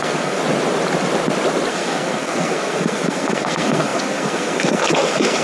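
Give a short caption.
River current flowing steadily around a wading angler's legs.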